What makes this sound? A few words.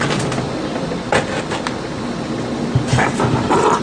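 plastic bag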